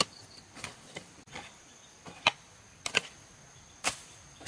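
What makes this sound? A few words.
chopping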